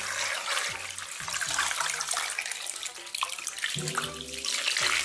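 A stream of water running and splashing onto singed, blackened pig trotters as they are rinsed in a basin.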